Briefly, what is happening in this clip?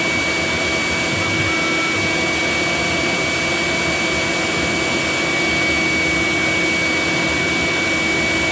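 CNC router spindle running with a steady hum.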